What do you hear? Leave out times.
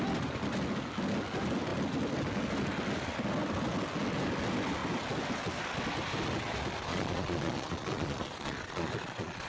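Kerala temple fireworks (vedikkettu) in a continuous barrage: countless firecrackers bursting in rapid, overlapping bangs with no break.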